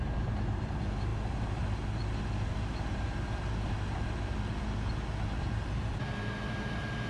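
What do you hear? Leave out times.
Diesel engines of a Claas Jaguar self-propelled forage harvester and the tractors hauling its forage wagons, running steadily under load while chopping sorghum.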